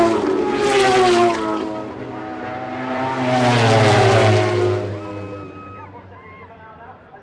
British Motorcycle Grand Prix 2004 ... Race ... stereo one point mic to mini-disk ... commentary ...